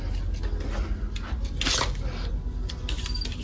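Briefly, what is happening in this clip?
Shop room tone.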